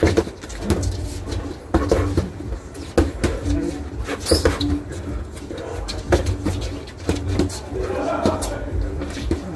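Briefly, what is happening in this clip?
Boxing gloves landing punches in sparring: a scattered series of sharp slaps and knocks.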